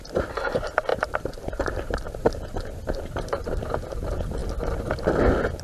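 Footsteps crunching and scraping on snow-dusted lake ice in an irregular run of short crunches, with wind rumbling on the microphone.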